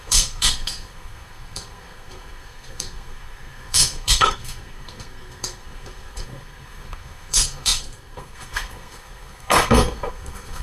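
Click-type torque wrench clicking as the cam chain tensioner's Torx bolts are brought to 10 N·m on an aluminium cylinder head: four pairs of sharp clicks a few seconds apart, with light tool ticks between.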